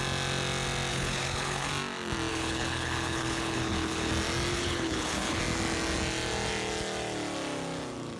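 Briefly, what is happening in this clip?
Loud burnouts: a car engine revs up and is held at high revs while the rear tyres spin.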